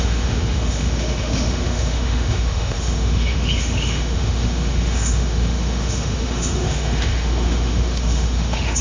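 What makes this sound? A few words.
animal chirps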